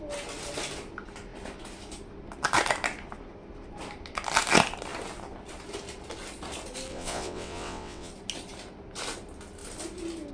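Crinkling and crackling plastic as a plastic surprise-candy capsule is opened by hand and the clear seal is peeled off its cup, with two sharper, louder crackles about two and a half and four and a half seconds in.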